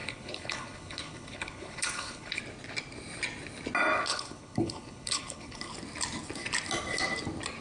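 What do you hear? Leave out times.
Metal knife and fork clinking and scraping on a ceramic plate as a steak is cut, in irregular sharp clicks, a few of them ringing briefly, with chewing between the cuts.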